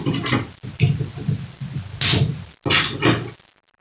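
Plastic K'nex pieces being handled and snapped together, with soft clicks and handling noise and one sharp snap about two seconds in.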